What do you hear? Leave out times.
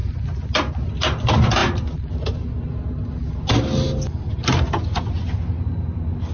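Motorhome cabinet, appliance and bathroom doors being opened and shut: a string of about ten knocks, clicks and latch snaps, with a steady low hum underneath.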